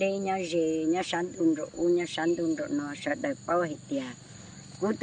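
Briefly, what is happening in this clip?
A woman speaking in Hmong in short phrases with brief pauses, over a steady high-pitched drone of insects.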